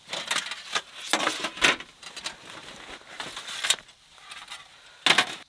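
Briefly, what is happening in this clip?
Gloved hands unpacking a flat-packed sheet-metal wood stove: a nylon carry bag rustling and thin steel panels scraping and clanking against each other.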